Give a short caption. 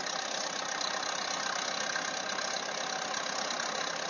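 Vintage Fordson tractor's four-cylinder engine running steadily under load, pulling a plough up a slope, growing louder as the tractor comes closer. It is going well.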